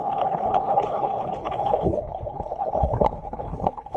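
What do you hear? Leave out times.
A snorkeler breathing in and out through a snorkel, picked up very close by a camera mounted on the snorkel.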